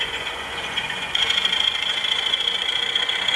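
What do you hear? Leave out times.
Sound-fitted DCC model diesel locomotive running, its engine sound played through an onboard speaker, over the noise of the train's wheels on the track.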